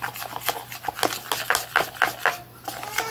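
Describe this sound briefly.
Slime mixture being stirred with a thin utensil in a bowl.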